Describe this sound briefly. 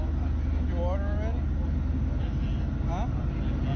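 A party boat's engines running with a steady low drone, heard inside the passenger cabin.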